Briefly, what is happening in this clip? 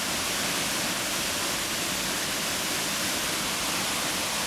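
Small waterfall cascading over rock boulders into a pool: a steady, even rush of falling water.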